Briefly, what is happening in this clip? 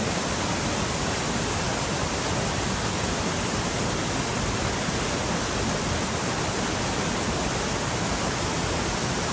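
Waterfall pouring over rock: a steady, loud rush of falling water that never lets up.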